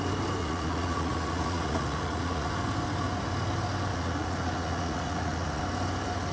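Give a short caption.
Steady low mechanical hum, like an engine idling, with a few faint steady higher tones above it; it does not change.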